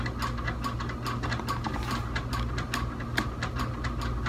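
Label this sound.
ticking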